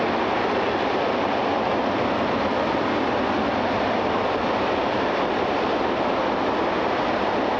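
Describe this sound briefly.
RS-25 liquid-hydrogen/liquid-oxygen rocket engine firing on a test stand: a steady, unbroken rushing noise that holds the same level without a break.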